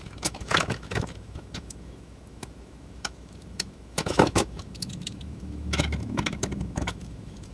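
Small plastic building bricks clicking and tapping as they are handled and pressed together, a scatter of short sharp clicks with a denser cluster about four seconds in.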